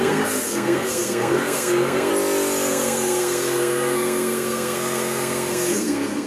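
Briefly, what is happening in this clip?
Ford Mustang doing a burnout: the engine is held at high revs while the rear tyres spin in the smoke.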